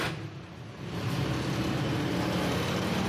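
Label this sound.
chopping block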